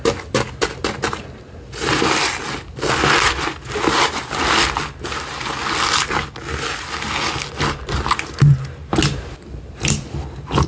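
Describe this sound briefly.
Hands pressing and kneading floam slime, foam beads packed in sticky slime: dense crackling and crunching of the beads with squishy stretches.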